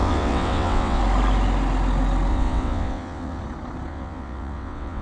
Sound effects > Vehicles
final bus 23
hervanta, finland, bus